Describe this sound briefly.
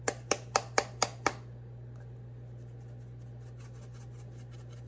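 Sharp taps of a hand hitting an Old Bay seasoning can to knock out seasoning that is sticking inside. They come in bursts: a few light ones, a quick run of about a dozen.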